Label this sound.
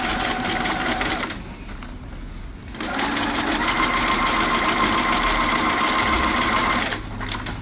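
sewing machine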